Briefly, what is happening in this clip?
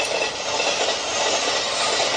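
Tweezer tip rubbing over a dry-transfer lettering sheet to burnish the lettering onto a model's surface.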